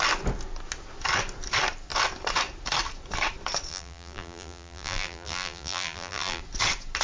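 Coarse salt crumbled between fingertips and sprinkled into a stew pot: a run of crisp crunches, about three a second, with a short lull about halfway.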